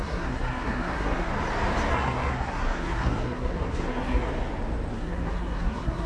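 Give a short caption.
Road traffic passing: steady engine and tyre noise from cars.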